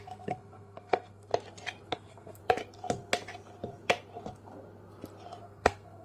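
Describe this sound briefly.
Metal spoon scraping thick, chilled gravy out of a plastic measuring jug and knocking it into a stainless steel mixing bowl.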